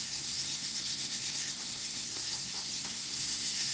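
A steady high hiss with no breaks.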